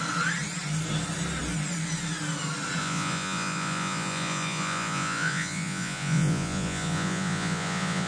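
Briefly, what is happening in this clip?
Bench-mounted circular saw running steadily while ripping a birch log lengthwise. Its whine dips and recovers in pitch again and again as the log is fed through under load.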